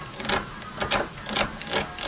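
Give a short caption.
Double-ended scriber's hard tip scratching lines into the steel head of a hammer held in a vise.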